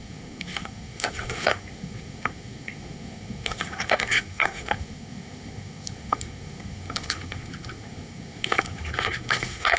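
Pied budgerigar shuffling about in a shallow dish among ping-pong balls: faint bursts of light scratching and clicking from its claws and beak on the dish and the balls, the sharpest click about nine and a half seconds in.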